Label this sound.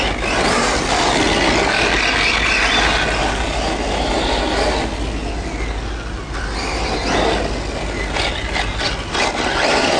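RC car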